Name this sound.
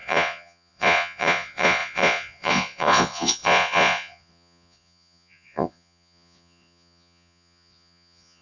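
hammer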